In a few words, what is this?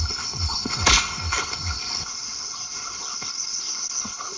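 knocks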